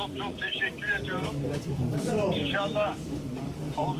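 Speech: a man's voice talking through a mobile phone's loudspeaker, thin and cut off at the top, over the low murmur of a crowded room.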